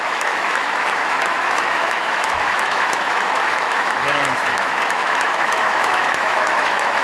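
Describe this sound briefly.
A large crowd of standing people applauding steadily for the whole stretch, a long ovation, with a few voices heard through the clapping.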